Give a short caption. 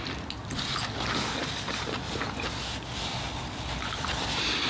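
Close-miked chewing and mouth sounds of a person eating steamed mussels in butter sauce, with many short, scattered clicks and smacks.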